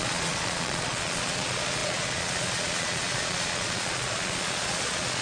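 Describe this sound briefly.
Ronlon RL C200 ride-on floor sweeper running, its side brushes sweeping a concrete floor: a steady, even hiss-like noise.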